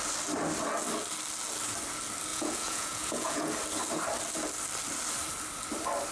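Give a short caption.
Wooden spatula stirring thick, cooked semolina (rava kesari) in a non-stick pan.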